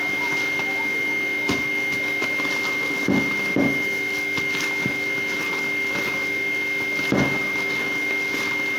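Wire hand whisk stirring flour into whipped egg batter in a plastic bowl, its wires knocking sharply against the bowl four times, twice in quick succession midway. A steady thin high whine sounds throughout.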